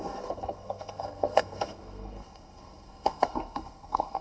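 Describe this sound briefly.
Hand tools working the bumper fasteners of a Mini Cooper S: scattered clicks and knocks.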